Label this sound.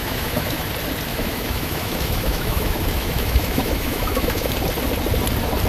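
rain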